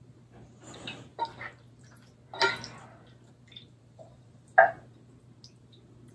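A large serving spoon scooping and spreading a moist ground beef mixture onto a casserole, giving a few short, separate scrapes, taps and soft squishes.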